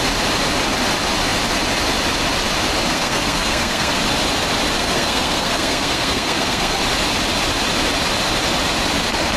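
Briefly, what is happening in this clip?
Iguazu Falls: a steady, dense rush of huge volumes of water plunging over the cliffs and churning in the river below.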